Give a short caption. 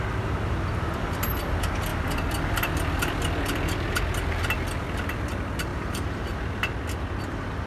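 Steady low vehicle rumble from motor traffic or an engine running, with scattered sharp clicks and taps of metal work under a truck during a flat-tyre change.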